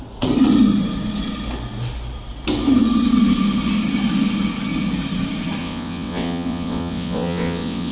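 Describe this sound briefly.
Commercial flushometer flush valve on a restroom fixture flushing.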